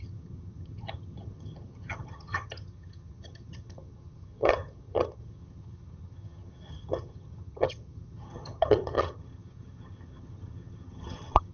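Close-miked eating sounds: chewing and biting into sausage and noodles, with short, sharp wet smacks at irregular intervals, the loudest about five seconds in and again around eight to nine seconds. A steady low hum runs beneath.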